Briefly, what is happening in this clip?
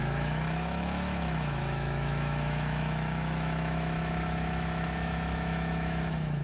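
Vehicle doing a burnout. The engine revs up hard and is held at high revs while the rear tire spins and squeals on the pavement.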